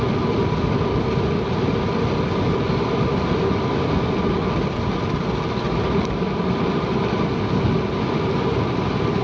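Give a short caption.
Steady rush of wind and tyre noise on a road bike rolling along a tarmac road, picked up by a bike-mounted camera.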